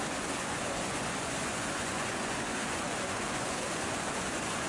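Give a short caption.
Waterfall plunging into a pool: a loud, steady rush of falling water.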